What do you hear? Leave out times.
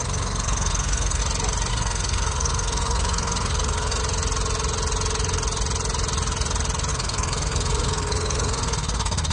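A powered hydraulic pump runs, driving a hydraulic ram to press the leaf-spring eye bushing on a heavy truck.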